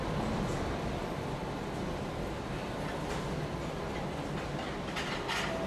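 Steady running noise of a chip-packaging line's machinery and conveyor, with a faint low hum and a short louder burst of hiss near the end.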